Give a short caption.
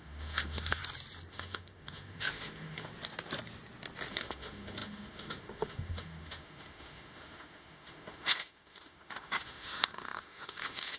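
Pages of a glossy paper catalogue being turned and handled: scattered crisp rustles and sharp page flicks, a few of them louder, at uneven intervals.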